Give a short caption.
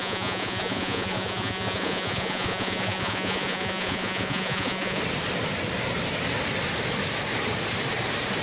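Waterfall close up: white water pouring over rocks in a steady, unbroken rush of noise.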